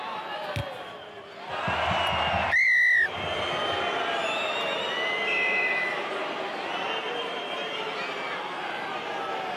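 Rugby referee's whistle blown once, sharp and loud for about half a second, about three seconds in, stopping play. Stadium crowd noise swells just before it and carries on after.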